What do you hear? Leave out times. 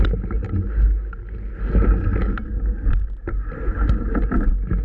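Mountain bike ridden over a rough, overgrown dirt track: a steady low rumble of wind and jolting on the camera microphone, tall grass swishing against the bike and camera, and frequent rattling knocks from the bike over the uneven ground.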